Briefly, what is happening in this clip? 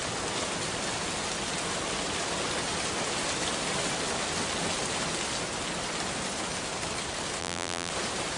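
Steady rain, a continuous even hiss that holds the same level throughout.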